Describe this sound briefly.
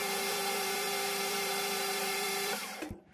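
Metal lathe running with its tool cutting the spinning bar: a steady whine with a few fixed tones.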